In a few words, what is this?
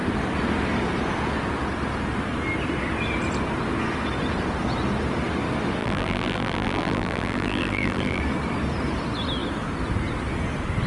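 ambience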